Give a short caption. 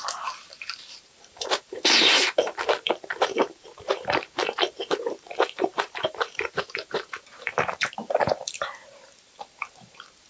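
Close-miked chewing of a lettuce-wrapped bite of spicy stir-fried pork intestines (gopchang) with vegetables: wet, crunchy chewing that runs on steadily.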